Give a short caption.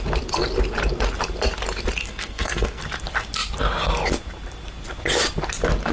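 Close-miked wet chewing and biting of a boiled squid and shrimp skewer dipped in red pepper sauce: a dense run of irregular smacking, squelching mouth clicks.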